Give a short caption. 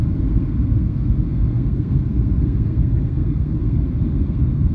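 Steady low rumble of cabin noise in a Boeing 737-800 on descent: engine and airflow noise heard from inside the cabin at a window seat over the wing.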